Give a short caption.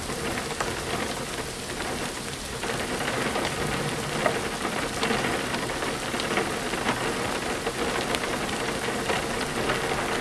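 Steady rain falling on a window, a continuous patter of many small drops.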